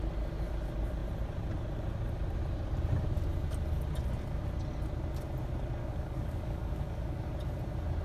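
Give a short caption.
Steady low rumble of a vehicle's engine and road noise heard from inside the cabin as it creeps forward in queued traffic, with a faint steady hum.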